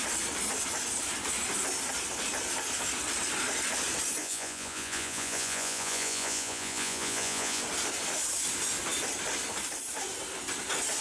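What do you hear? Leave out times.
Freight train of open gondola wagons rolling past close by, a steady loud rumble and rattle of the wagon wheels running over the rails.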